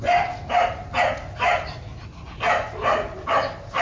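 Four-month-old Rottweiler puppy barking in play, about two barks a second: four barks, a short pause, then four more.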